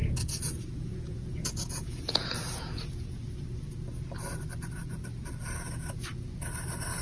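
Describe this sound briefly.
Pencil drawing curves on paper: faint scratching strokes that come and go, over a low steady room hum.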